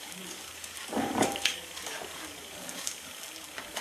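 Silicone spatula stirring thick pancake batter in a glass mixing bowl: faint wet squishing with scattered light scrapes and ticks against the glass, and one louder stroke about a second in, as the last dry flour is worked in.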